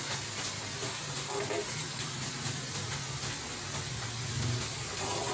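Steady low hum and hiss of room tone, with two faint brief handling sounds about one and a half and five and a half seconds in as a mixing console is turned over in the hands.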